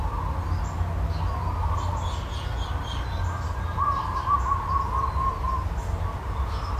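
Garden birds chirping and calling, with a louder warbling, bubbling call from about halfway in to near the end, over a steady low hum. Faint short scrapes of a hand file being worked along a wooden knife handle.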